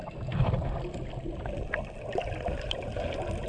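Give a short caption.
Muffled underwater sound picked up by an action camera below the surface: a steady low rumble of water with scattered small clicks.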